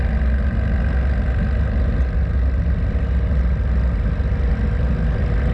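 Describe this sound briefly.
Harley-Davidson Road Glide's V-twin engine running steadily while cruising on the road, a constant low rumble mixed with wind and tyre noise, unchanging throughout.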